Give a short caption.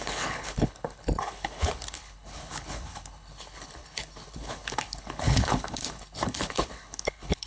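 Clear cellophane wrap being slit with a box opener and torn off a cardboard box, crinkling and crackling in irregular bursts.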